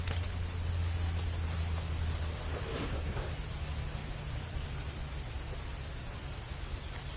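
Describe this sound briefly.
Steady, high-pitched chorus of insects: several constant shrill drones layered on top of each other, unbroken throughout.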